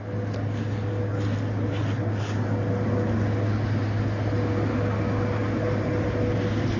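A steady engine drone, low and unchanging in pitch with a fainter higher tone above it, starting abruptly.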